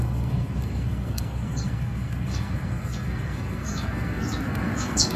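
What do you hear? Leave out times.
Saffron finch (canário-da-terra) singing.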